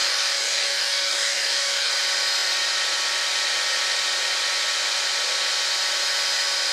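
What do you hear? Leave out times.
TM25V milling machine spindle running at about 2000 rpm: a steady, hissy whir with high whining tones that is pretty quiet for this mill.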